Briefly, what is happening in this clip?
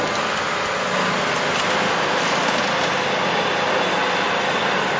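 Steady machinery noise, an even hiss with a faint hum under it, unchanging throughout.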